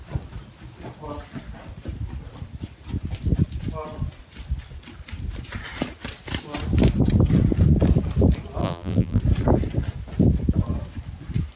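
Pony's hooves thudding on deep sand footing as it trots around the handler, an irregular run of dull beats that grows loudest about two thirds of the way through.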